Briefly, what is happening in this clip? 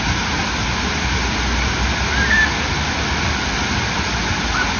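Water cascading steadily over the tiers of a large outdoor fountain, an even, continuous splashing rush.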